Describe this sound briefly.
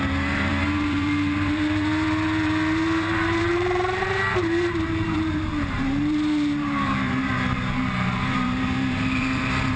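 Kawasaki ZX-10R's inline-four engine at high revs, heard from on board the bike with wind noise. The engine note climbs and drops again and again with the throttle and gear changes.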